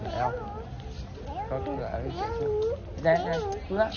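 A young child's high-pitched voice, whining and babbling in gliding, up-and-down tones, with a short adult phrase near the start.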